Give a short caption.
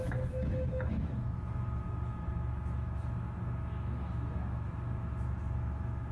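MTR M-Train at departure: rapid door-closing warning beeps and a high hiss of air.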